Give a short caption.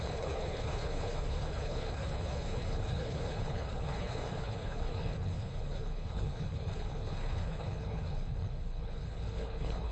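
Steady driving noise of a car on an asphalt road.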